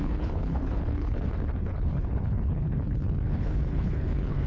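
Triumph Speed Twin 1200's parallel-twin engine pulling hard under acceleration, its note rising at first. Loud wind rushes over the microphone and nearly buries the engine.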